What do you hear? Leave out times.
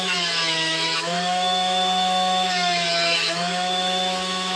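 Benchtop thickness planer running steadily, its motor pitch sagging each time a curly maple board is taken by the cutterhead.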